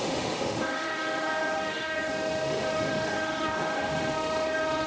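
Diesel locomotive horn sounding one long, steady blast that starts about a second in and is held for over four seconds, over a constant rush of surf and wind.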